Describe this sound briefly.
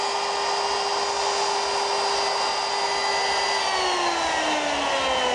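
Porter-Cable Model 100 router motor running at a steady high whine while routing out a hinge mortise in wood through a clamped jig.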